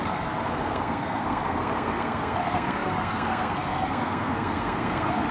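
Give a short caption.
Team support cars of a cycle race convoy driving past one after another, a steady road and engine noise, with the voices of roadside spectators.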